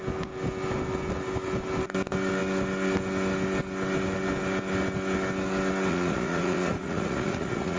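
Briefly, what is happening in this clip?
A small boat's motor running steadily under way at a constant pitch.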